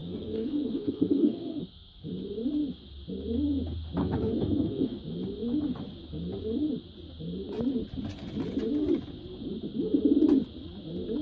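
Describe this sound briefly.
American Show Racer pigeon cooing over and over in rolling, low bouts, the bow-coo of a bird displaying to its cage mate. A steady faint high hiss runs underneath.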